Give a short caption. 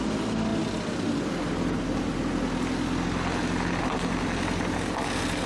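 Diesel engines of construction machinery such as backhoe loaders, running steadily at low revs.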